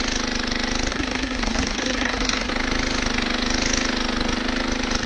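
Steady machine hum over a constant hiss, unchanging throughout.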